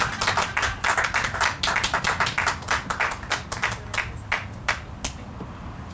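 A small group of people clapping by hand, the individual claps distinct, thinning out and stopping about five seconds in.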